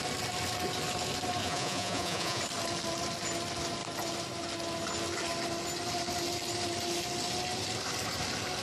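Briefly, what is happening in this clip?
Trackless land train, a mock steam locomotive tractor towing carriages, driving slowly on concrete: a steady whine from its drive over a hiss of tyre and running noise.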